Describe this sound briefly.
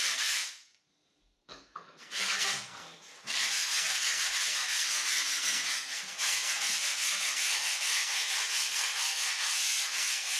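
Hand-sanding the cut edge of pink styrofoam board with a sanding block: a steady, hissing scrub of quick back-and-forth strokes.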